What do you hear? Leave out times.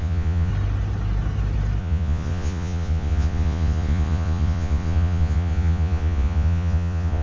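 A 1995 Land Rover Discovery's 200Tdi four-cylinder turbo-diesel engine running under way, heard from inside the cab together with tyre and road noise on a gravel track.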